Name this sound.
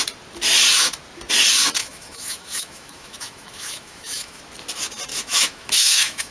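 sandpaper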